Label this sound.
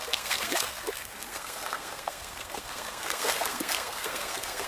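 waves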